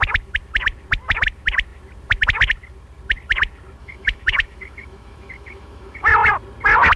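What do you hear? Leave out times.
Common quail calling: repeated short, sharp notes in quick groups.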